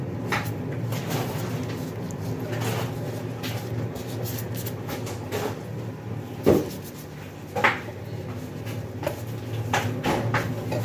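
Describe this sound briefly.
Kitchen work: scattered knocks and clatters of dishes and utensils over a steady low hum.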